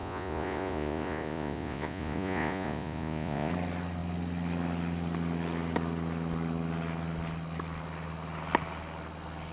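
An engine hum with a stack of tones whose pitch slowly falls, running under three sharp tennis-ball strikes off racquets about one and a half, five and a half and eight and a half seconds in, the last one the loudest.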